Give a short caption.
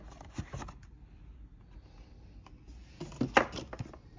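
Cardboard packaging being handled: the box and its sleeve rubbing and scraping as they are slid and opened, with scattered knocks and taps.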